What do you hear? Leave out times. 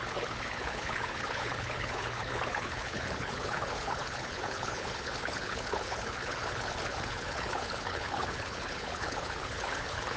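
Shallow rocky creek trickling steadily over stones, with faint scattered splashy ticks.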